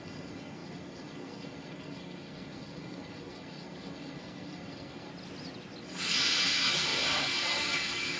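A stopped yellow 115-series electric train humming steadily at the platform; about five and a half seconds in, a loud hiss of compressed air bursts out and lasts about two and a half seconds, the air brakes releasing just before the train pulls away.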